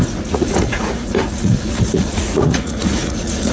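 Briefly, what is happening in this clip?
Soft rustling and brushing of a crocheted cotton panel and linen fabric being folded and moved by hand, with a few short, light handling sounds.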